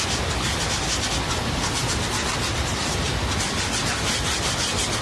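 A cloth rubbing over the leather of a Rawlings baseball glove in quick repeated strokes, wiping up the glove oil that has just been worked into it.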